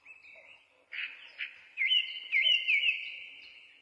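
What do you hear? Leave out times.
Birds chirping and trilling in a recorded sound bed.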